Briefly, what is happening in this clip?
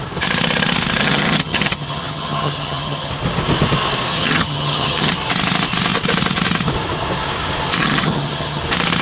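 Pneumatic upholstery staple gun firing in quick runs of shots, about a dozen bursts of rapid clacks and air, as fabric is stapled to a wooden frame.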